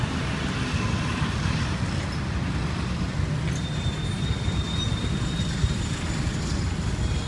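Steady low rumble of outdoor street background noise, with a faint thin high tone lasting about two seconds near the middle.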